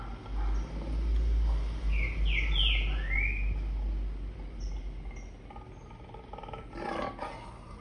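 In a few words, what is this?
lion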